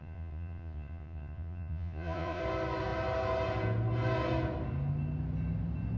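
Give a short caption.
Union Pacific freight locomotive's air horn sounding the grade-crossing signal as the train approaches.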